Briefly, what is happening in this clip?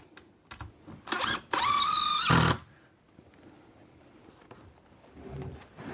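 Cordless drill driving screws into the boards of a built-up wooden door header.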